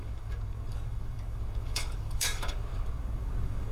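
Tape measure against the steel tube frame of a go-kart: two sharp metallic clicks about half a second apart, a couple of seconds in, with a few faint ticks, over a steady low hum.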